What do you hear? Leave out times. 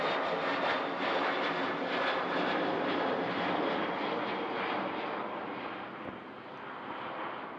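Boeing 737 jet airliner climbing out after takeoff, its twin jet engines at climb power: a loud, steady roar with crackle and whining tones, one of which falls slightly in pitch as it passes.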